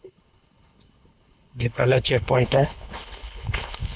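Silence for almost two seconds, then a man's voice speaking briefly, followed by faint outdoor background noise with a few light clicks.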